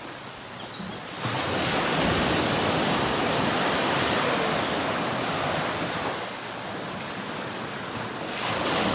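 Ocean surf: a steady wash of waves that swells up twice, about half a second in and again near the end, easing off between.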